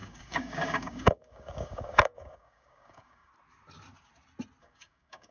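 Metal spanners being handled: a scrape, then sharp metallic clinks, the loudest about one and a half seconds in, followed by a few faint taps.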